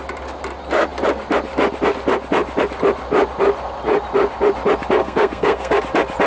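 Bee smoker's hand bellows squeezed over and over, each squeeze a short puff of air, about four a second, fanning the freshly lit twigs and grass in the smoker's can to get it burning and smoking.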